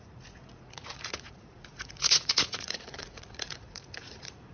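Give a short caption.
Plastic photocard sleeves crinkling and rustling as they are handled, with scattered clicks and taps of cards.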